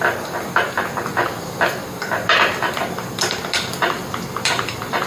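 Clear plastic spoon stirring thick glue-based slime mixture in a glass bowl, with irregular scrapes and taps of the spoon against the glass.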